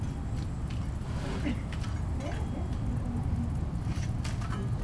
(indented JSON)
{
  "title": "Valdisotto SO, Italia - insects 2",
  "date": "2012-08-18 17:38:00",
  "latitude": "46.45",
  "longitude": "10.37",
  "altitude": "1376",
  "timezone": "Europe/Rome"
}